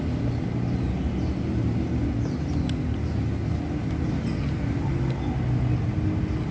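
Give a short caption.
Steady low outdoor rumble with a few short bird chirps.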